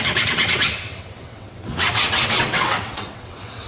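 A cloth rubbed briskly over grasscloth wallpaper in quick back-and-forth strokes: a burst in the first second, a short pause, then another burst about two seconds in.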